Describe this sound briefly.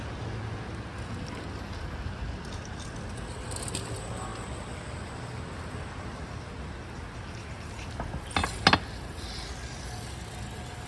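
City street traffic.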